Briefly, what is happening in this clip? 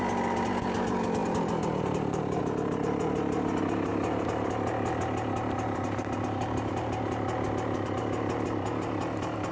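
Stock 1997 Yamaha YZ125's single-cylinder two-stroke engine running.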